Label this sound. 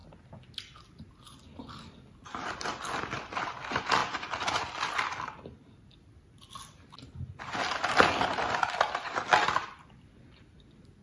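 eating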